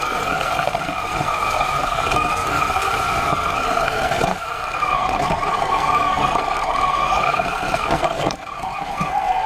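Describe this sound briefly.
Radio-controlled truck's motor and gears whining as it drives over grass, the pitch rising and falling with speed.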